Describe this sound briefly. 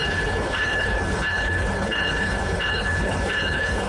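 EMD F59PHI diesel locomotive of an Amtrak Pacific Surfliner running alongside the platform with a deep steady engine rumble.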